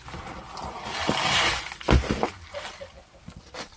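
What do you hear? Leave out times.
Dry oak-bark roofing slabs being shifted on a pile.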